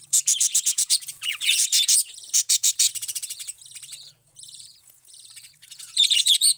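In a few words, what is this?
budgerigar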